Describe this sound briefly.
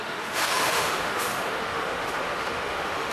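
Diesel city bus running at a stand.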